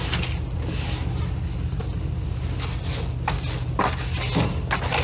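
Hand brush sweeping dirt and debris out of a corner in short scratchy strokes, about eight of them, over a low steady hum.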